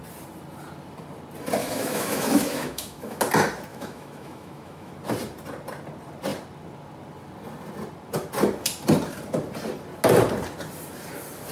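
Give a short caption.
A small cardboard box being opened and its contents handled by hand.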